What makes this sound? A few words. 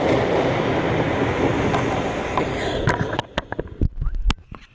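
camera handling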